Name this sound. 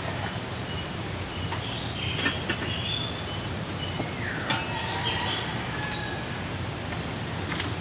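rooster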